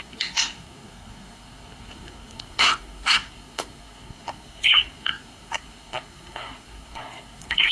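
Budgerigar giving short soft chirps and clicks, about a dozen at irregular intervals, with the loudest ones just after the start and a quick cluster near the end.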